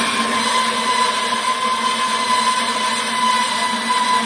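Servo-driven band saw, its 4–6 TPI blade cutting through a solid 3¼-inch 6061 aluminum round bar with the motor at 1,200 RPM: a steady hissing cut with a steady high whine over it.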